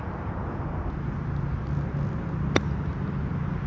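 Steady low vehicle rumble with a faint hum, and a single sharp click about two and a half seconds in.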